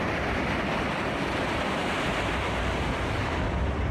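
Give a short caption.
Ocean surf: a wave breaking and rushing into whitewater.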